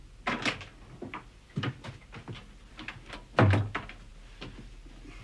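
Several light knocks, then a wooden door handled with a heavy thump about three and a half seconds in.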